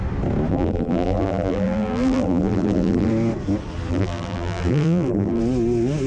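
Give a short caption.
Motocross bike engine heard close from on the bike under race throttle, its pitch climbing and dropping repeatedly through gear changes and throttle lifts.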